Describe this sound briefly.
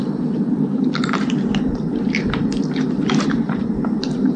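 A child biting into and chewing a large chamoy-coated dill pickle: scattered short crunches and mouth smacks over a steady low background noise.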